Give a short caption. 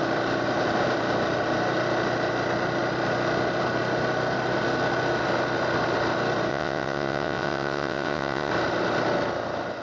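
Motorcycle engine running at a steady cruise, heard from a camera on the moving bike, with a steady drone and no revving.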